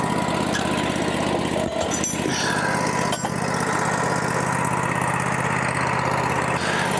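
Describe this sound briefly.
Wood-Mizer LT40 portable sawmill's engine running steadily.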